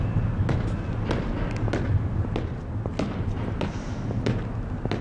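Boot heels striking concrete in a steady marching step, nine sharp footfalls about three every two seconds.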